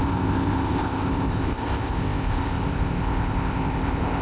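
Jawa Perak's 334 cc single-cylinder engine running steadily while the bike is ridden on the road, under a steady rush of wind and road noise.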